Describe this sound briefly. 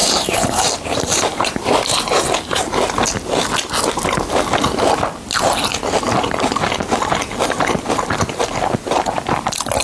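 Close-miked crunching and chewing of crisp fried churros: a continuous run of crisp crackles as the crust is bitten and chewed.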